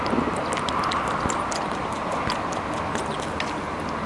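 A person drinking tap water from a bottle, with small clicks and swallowing sounds over a steady faint hiss, and one sharper click near the end.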